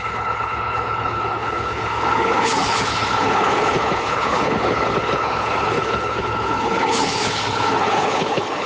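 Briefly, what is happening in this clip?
A diesel train passing close by on Indian Railways track.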